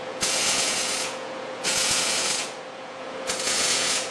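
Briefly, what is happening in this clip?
MIG welder striking its arc again and again on a sheet-metal seam, stitch-welding it.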